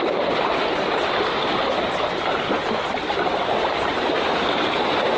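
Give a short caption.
Sea water splashing and lapping against a fishing kayak's hull as a steady, crackly wash.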